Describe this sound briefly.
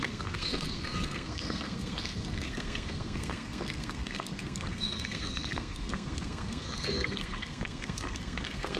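A cat lapping water from a shallow stream: a continual run of quick, wet tongue clicks. High chirping calls of birds come and go behind it.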